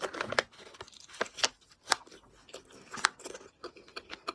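A person biting and chewing a spicy braised duck leg, close to the microphone: irregular sharp clicks and short smacks. The roasted-then-braised meat is very chewy.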